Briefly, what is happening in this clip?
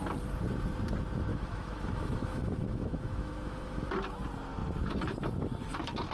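Kubota backhoe's diesel engine running steadily, with a rough rumble of wind on the microphone and scattered short knocks and clicks.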